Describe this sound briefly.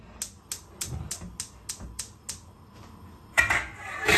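A stainless steel pot knocks down onto a gas hob's grate.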